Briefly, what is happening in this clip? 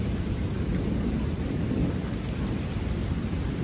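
Thunder rolling.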